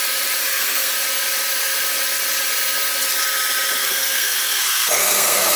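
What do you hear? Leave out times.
Shop vacuum running, pulling air and sawdust through its hose and a homemade cyclone separator bucket, a steady rushing hum.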